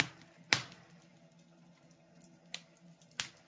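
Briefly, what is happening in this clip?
Wood fire crackling in a stove.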